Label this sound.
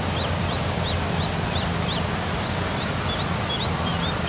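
bird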